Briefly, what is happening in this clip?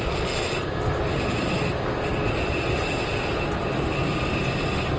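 Boat underway at trolling speed: the outboard motors running under a steady rush of water and wind, with a high whine that cuts in and out several times.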